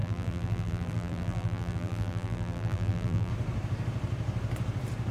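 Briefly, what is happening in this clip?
An engine idling steadily with a fast, even throb.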